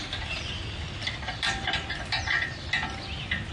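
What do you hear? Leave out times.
Scattered metallic clinks and sharp knocks of a lifting chain being rigged to a boat's inboard engine.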